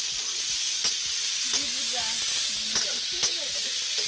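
Food frying and sizzling in an aluminium kadai over a wood fire, a steady hiss with sharp pops about once or twice a second.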